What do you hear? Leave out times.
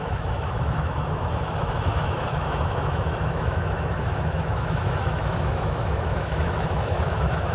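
New Holland combine harvester running under load while it picks up and threshes canola swaths.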